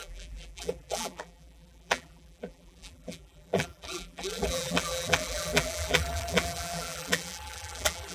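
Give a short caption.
Irregular knocks, clicks and footfalls of someone moving about in the old brick chimney and the floor below it.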